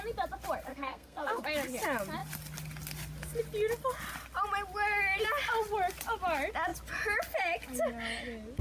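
Speech only: young girls' voices talking excitedly back and forth, with no words clear enough to make out.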